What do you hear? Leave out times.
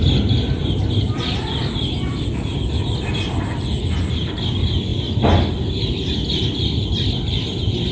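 A flock of small birds perched on an overhead cable chirping without a break, many high chirps overlapping one another.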